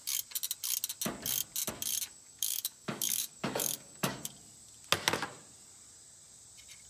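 Ratcheting wrench clicking in quick runs as the alternator tensioner bolt is worked loose by hand. The clicking stops about five and a half seconds in.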